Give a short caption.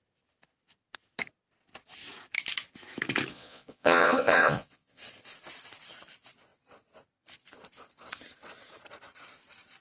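Cardboard hobby box being handled and opened: scattered clicks and short scrapes and rustles of card stock.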